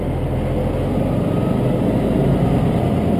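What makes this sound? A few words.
fire truck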